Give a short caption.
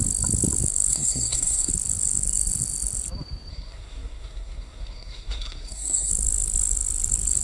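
Night insects calling.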